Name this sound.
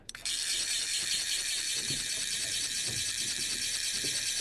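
fishing reel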